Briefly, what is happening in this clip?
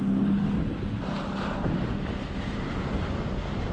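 Boat motor running at speed under way, a steady low hum mixed with water rushing past the hull and wind buffeting the microphone.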